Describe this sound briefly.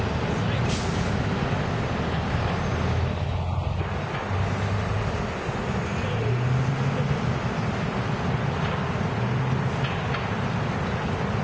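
City buses and taxis running in heavy street traffic: steady diesel bus engine rumble and tyre noise, with a couple of short hisses typical of bus air brakes.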